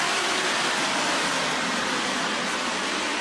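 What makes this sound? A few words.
racing motorcycles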